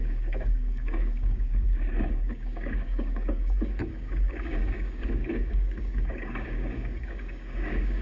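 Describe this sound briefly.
A motorboat under way: a steady low engine hum, with propeller wash churning and splashing at the stern and wind buffeting the microphone.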